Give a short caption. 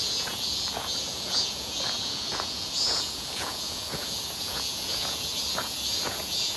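Cicadas buzzing steadily in the trees.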